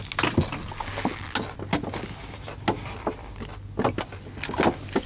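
Close-miked eating of roast suckling pig: chewing and handling the meat, heard as scattered sharp clicks and crunches.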